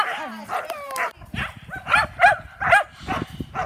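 Dog barking repeatedly in short, high barks, about two to three a second, with dull low thumping underneath from about one and a half seconds in.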